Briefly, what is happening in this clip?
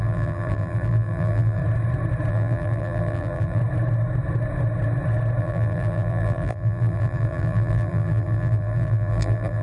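Loud, steady rush of wind and road noise on the microphone of a camera riding along on a road bicycle at speed.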